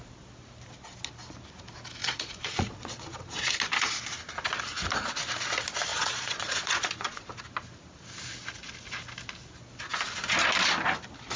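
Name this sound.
paper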